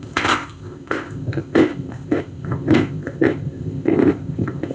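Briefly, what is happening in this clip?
Close-miked crunching as pieces of chalk are bitten and chewed.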